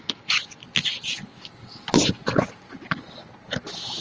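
Crisp rustles and crinkles of a folded paper dollar bill being creased and handled, as a string of short crackles, with one sharp, much louder tap about two seconds in.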